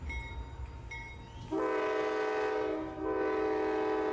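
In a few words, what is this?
train horn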